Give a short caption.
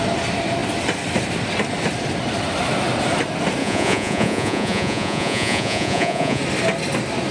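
Freight train hopper and box cars rolling past: a steady rumble of steel wheels with clacks over the rail joints, and a single high steady squeal from the wheels that fades in and out.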